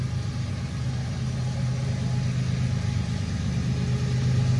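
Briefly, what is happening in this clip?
Diesel freight locomotives approaching from a distance, their low engine drone growing steadily louder.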